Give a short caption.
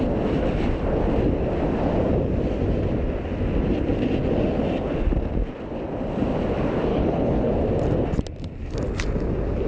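Wind rushing over the microphone together with a snowboard sliding and scraping over packed snow. The sound is loud and continuous, with brief lulls a few times.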